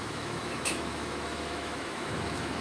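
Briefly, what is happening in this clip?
Heavy diesel engine of a Komatsu D85 bulldozer running steadily as it is driven onto a lowbed trailer, with a few light clicks.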